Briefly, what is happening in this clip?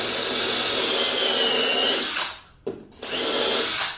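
Cordless drill boring pilot holes into laminated plywood: a few short trigger bursts.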